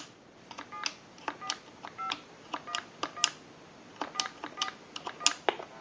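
Touch-tone dialing on a push-button desk telephone whose buttons sit in a rotary-style dial. There are about ten irregularly spaced key presses, each a click followed by a short two-tone beep.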